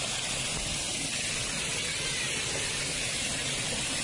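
Rushing river water at a waterfall, heard as a steady, even hiss.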